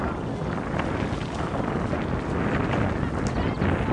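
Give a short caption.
A loud, steady rush of wind buffeting the microphone.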